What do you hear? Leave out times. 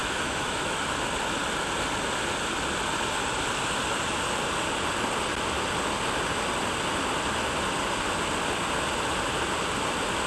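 Bond Falls: water rushing steadily over its rock ledges, a constant even roar with no let-up.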